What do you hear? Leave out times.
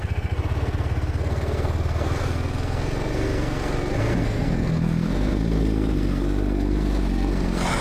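KTM RC 390 single-cylinder motorcycle engine running as the bike moves off and rides at low speed, its note rising and falling with the throttle.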